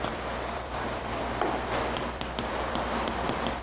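Writing on a classroom board: a run of irregular taps and scrapes, coming quicker in the second half.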